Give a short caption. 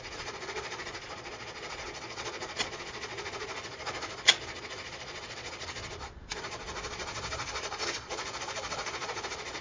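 A thin metal hand tool scraping and rubbing back and forth on a motorcycle's metal muffler, with short breaks between strokes.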